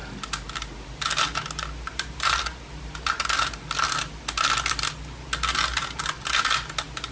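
Plastic layers of a 3x3 Rubik's cube clacking as its faces are turned one after another, about a dozen short irregular clicks while a move sequence is carried out.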